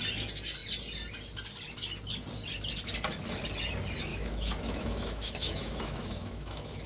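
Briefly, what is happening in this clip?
A flock of budgerigars fluttering and flapping around their aviary flight, with some chirping, as they scatter from a net going in to catch the males.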